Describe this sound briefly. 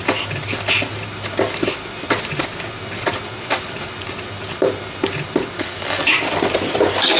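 A small Pomeranian dog playing with a thrown squeaky toy: scattered light taps and scuffles.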